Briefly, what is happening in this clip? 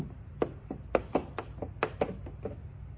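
Hard plastic squeegee clicking and tapping against the wet film-covered headlight as it is pushed across and lifted off.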